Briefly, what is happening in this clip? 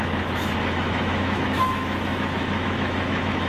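Heavy military truck diesel engines running steadily, with scattered sharp metal clanks and rattles of tie-down chains.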